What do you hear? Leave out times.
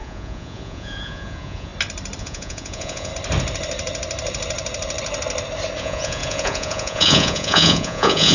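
Coleman Northstar dual-fuel lantern being worked by hand at its base while it is being lit.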